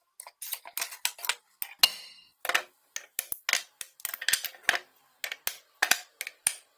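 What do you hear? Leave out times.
Thick smalti glass pieces clinking and clacking as they are picked up, set down and stacked on a wooden tabletop, in many short irregular knocks.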